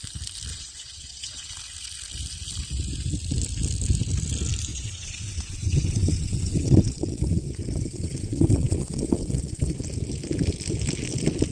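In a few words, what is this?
running water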